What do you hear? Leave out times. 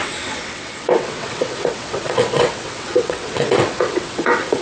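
A bench chisel paring the edge of a wooden writing slope: a series of irregular small clicks and snaps as thin slivers are cut away.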